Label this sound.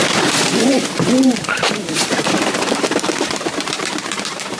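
pigeon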